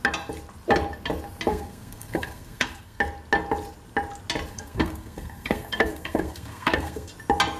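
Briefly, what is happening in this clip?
Spatula stirring cashew nuts frying in ghee in a stainless steel pan.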